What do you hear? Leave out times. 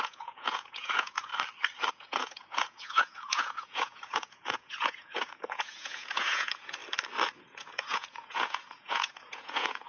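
Close-miked biting and chewing of reshaped ice (packed, refrozen crushed ice) coated in matcha powder.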